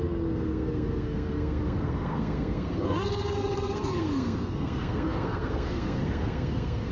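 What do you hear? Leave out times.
Group of motorcycles riding together: a steady engine rumble and rush of riding noise from the bike carrying the microphone.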